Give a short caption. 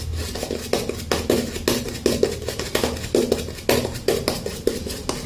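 Shaving brush working lather onto a face and neck: quick, irregular, scratchy strokes of wet bristles on skin.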